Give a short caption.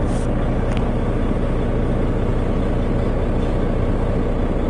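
Semi truck's diesel engine idling steadily, a constant low hum heard from inside the cab.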